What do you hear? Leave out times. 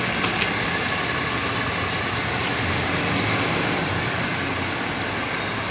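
Tow truck's engine running at a low, steady hum as the truck moves off across the lot.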